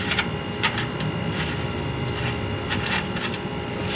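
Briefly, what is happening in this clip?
Hand wrench working the nut off a Model A tie rod end: scattered metallic clicks and taps.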